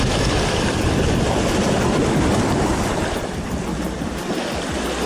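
Sea surf washing against the boulders of a rock breakwater, a steady rushing noise with a low rumble that eases a little after about three seconds.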